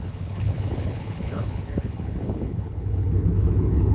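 Dodge Charger's HEMI V8 idling with a steady low rumble, growing louder near the end as the rear exhaust comes closer.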